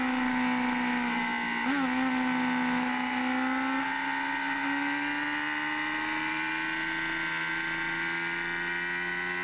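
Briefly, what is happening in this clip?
Sport motorcycle engine running at steady high revs at highway speed. The pitch dips slightly a few times.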